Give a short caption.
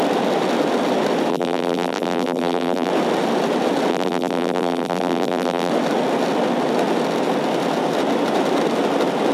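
Steady in-flight cabin noise of an Airbus A321-211 airliner: an even rush of airflow and engine drone, loud and unchanging.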